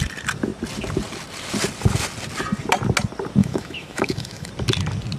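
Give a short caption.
Eggs knocked and cracked against a stainless steel plate.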